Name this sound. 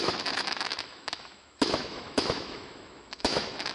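fireworks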